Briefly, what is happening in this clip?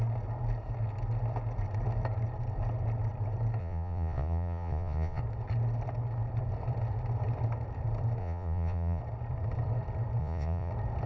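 Bicycle riding along a concrete sidewalk, heard through a handlebar-mounted GoPro: a steady low rumble of wind and tyre noise.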